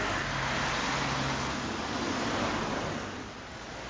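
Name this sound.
noise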